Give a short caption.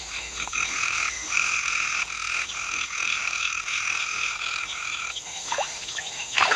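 Frogs and toads calling over a steady high insect drone.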